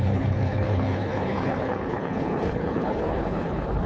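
Dark ambient horror soundtrack bed. Sustained low tones fade out over the first second or two into a steady, rumbling, droning wash.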